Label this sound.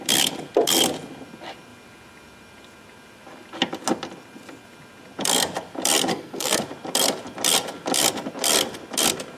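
ratchet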